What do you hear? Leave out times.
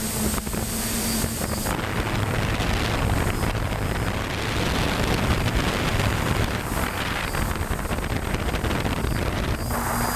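F550 hexacopter's electric motors and propellers humming steadily, with a high whine above, heard from the camera on board and mixed with wind rushing over the microphone.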